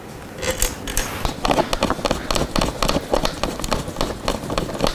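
Small metal guitar hardware being worked with a small screwdriver: a fast, irregular run of sharp light clicks and ticks, about four a second, starting about half a second in.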